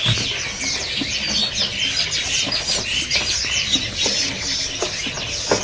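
Many caged songbirds chirping and calling at once: a dense, steady chorus of short high notes, with a couple of light knocks.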